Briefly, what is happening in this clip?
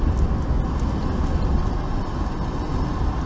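Car cabin noise as heard from a dashcam.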